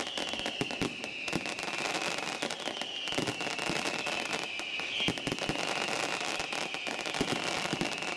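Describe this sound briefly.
Aerial fireworks display: a dense, continuous crackling and popping of bursting shells.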